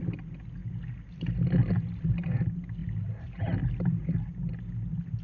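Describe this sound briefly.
Water splashing and lapping against a kayak's hull as the paddle works the water, in irregular splashes over a steady low rumble.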